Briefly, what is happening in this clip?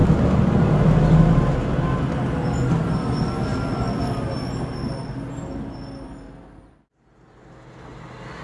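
Cabin sound aboard a Scania K280UB bus powered by compressed natural gas: the engine and road noise run steadily.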